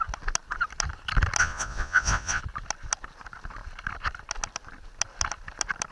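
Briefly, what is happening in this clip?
Mountain bike riding over a loose gravel dirt track: an irregular run of clicks, knocks and rattles from stones under the tyres and the bike jolting.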